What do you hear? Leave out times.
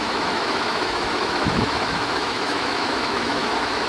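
Steady, even hiss of constant background noise, with no distinct events.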